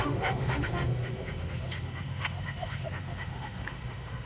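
Rottweiler panting, quick breaths about four or five a second that fade after the first second or two, over a low steady hum.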